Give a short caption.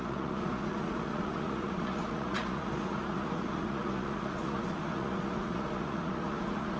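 Circular sawmill machinery running with a steady, even hum made of several steady tones.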